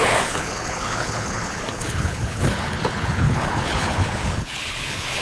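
A low motor rumble with a few knocks, which cuts off about four and a half seconds in and gives way to the quieter, steady hiss of a pressure washer spraying water.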